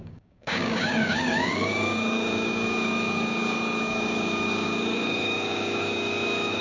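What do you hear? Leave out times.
A handheld electric drill spins a motorcycle magneto flywheel to generate AC for testing a voltage regulator. There are a few knocks as the drill is fitted.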